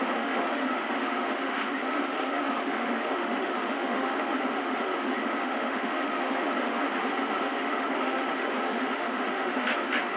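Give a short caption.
HO-scale model train running along the track: a steady whir of its small motor and gear drive with a constant whine, and a few faint clicks.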